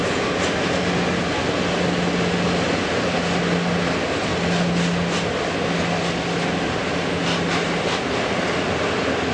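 A long freight train of loaded open wagons rolling past on a curved line. There is a steady rumble and rattle of wagons, a low hum that comes and goes, and a few sharp clicks.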